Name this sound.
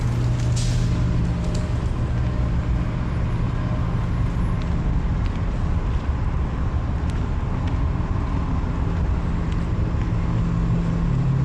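mechanical hum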